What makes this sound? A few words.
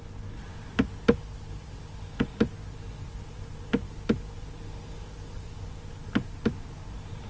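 computer mouse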